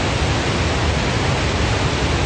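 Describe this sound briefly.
Steady rushing of a mountain stream: an even, unbroken hiss of flowing water.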